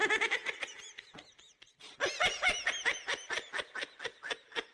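High-pitched laughter in quick, rhythmic pulses: a short bout at the start, then a longer one from about two seconds in.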